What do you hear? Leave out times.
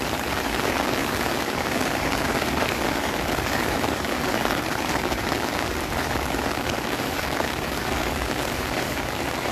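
Heavy rain pouring down steadily, drumming on wet pavement, an outdoor court and planted beds.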